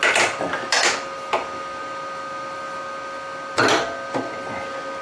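Sharp metallic clunks and clicks as the milling machine's gearing is shifted out of back gear: several in the first second and a half, then one louder clunk just before four seconds, over a steady faint hum.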